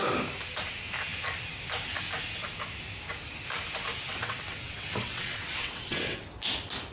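Pneumatic impact wrench working on the nuts of a VW transaxle case: a short burst of air hiss at the start, a run of light metal clicks as the nuts and washers are handled, then three quick bursts of the gun near the end.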